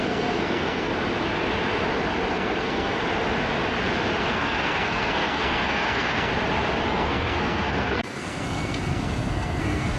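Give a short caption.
Jet engines of an Embraer 175 on its takeoff run, a steady hissing roar.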